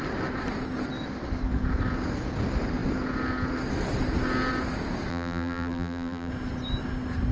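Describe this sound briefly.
Electric motor and propeller of an E-flite Apprentice RC floatplane in flight, a buzzing whine.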